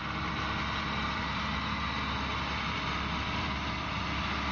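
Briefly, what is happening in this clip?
Small narrow-gauge peat railway diesel locomotive engine running steadily at low revs.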